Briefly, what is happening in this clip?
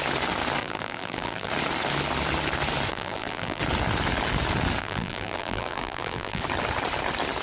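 Heavy rain falling steadily, a dense hiss of drops striking surfaces.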